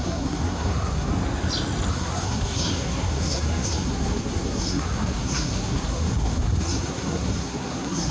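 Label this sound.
cat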